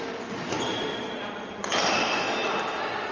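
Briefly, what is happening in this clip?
Badminton rallies in a large hall: sharp racket hits on the shuttlecock and short high shoe squeaks on the wooden floor, echoing, over the voices of players and people around the court.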